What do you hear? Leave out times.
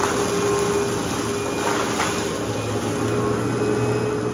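Upright vacuum cleaner running with a steady motor whine as it is pushed along.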